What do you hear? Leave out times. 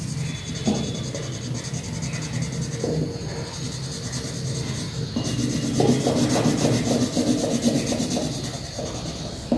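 Coloured pencil shading on drawing paper.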